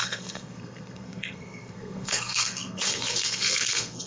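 A small zip-top plastic bag of clear rhinestone diamond-painting drills being handled: the plastic crinkles and the tiny stones clink inside it. There is a brief burst at the start, then a longer stretch from a little past two seconds on.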